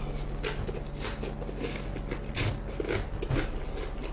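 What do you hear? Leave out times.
Close-miked eating sounds: wet chewing and mouth smacks while eating fish stew and cucumber slices, with a plastic spoon clinking and scraping in a glass bowl. A steady run of short clicks, with a few louder smacks.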